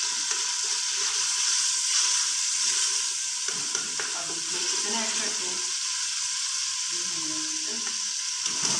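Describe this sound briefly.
Chicken pieces and spice masala sizzling in hot oil in an aluminium pot, with a steel spoon stirring and scraping against the pot's sides and bottom.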